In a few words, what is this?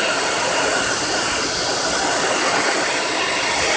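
hair dryer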